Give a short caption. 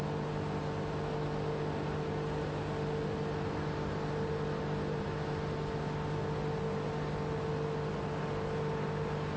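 Outboard motor of a small aluminium boat running steadily at cruising speed, an even drone with no change in pitch, with water rushing along the hull.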